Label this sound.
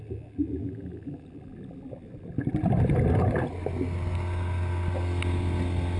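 outboard motor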